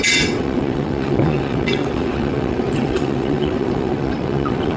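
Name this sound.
chopsticks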